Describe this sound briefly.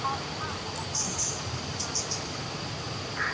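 Insects: a steady high-pitched drone.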